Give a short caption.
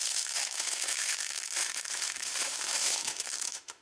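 Clear plastic wrapping crinkling and crackling as it is pulled off a bundle of trading-card booster packs and promo cards.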